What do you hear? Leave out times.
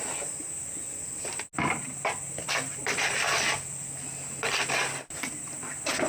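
Small metal trowel scraping and scooping wet cement mortar in plastic buckets: irregular short scrapes with a few sharp clinks and pauses between them.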